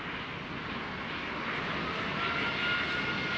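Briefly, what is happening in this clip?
Jet airliner passing close on its landing approach.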